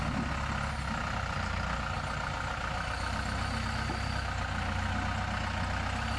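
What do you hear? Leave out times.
Off-road vehicle engine running steadily at low revs while rock crawling.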